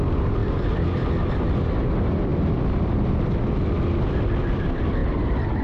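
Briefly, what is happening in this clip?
Go-kart engine running hard around a lap, its pitch rising and falling as the driver comes on and off the throttle. Tyres squeal briefly in several corners.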